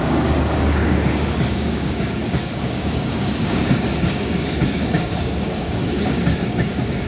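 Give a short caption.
Passenger coaches of an intercity express train rolling past close by: a steady rumble of steel wheels on the rails, with several sharp knocks as the bogies cross rail joints.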